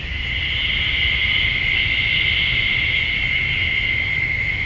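Night insects, crickets by their sound, trilling in one steady, unbroken high-pitched chorus.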